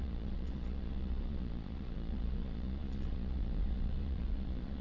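Steady low hum and hiss, with two faint double clicks from a computer mouse, one under a second in and one about three seconds in.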